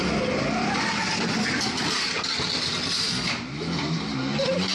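Motor scooter engine revving hard, its pitch rising about half a second in.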